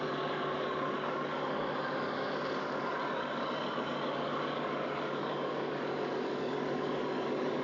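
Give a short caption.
Diesel truck engine sound played by an RC truck's sound module speaker, running steadily.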